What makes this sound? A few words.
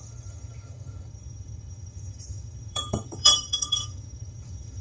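glass clinking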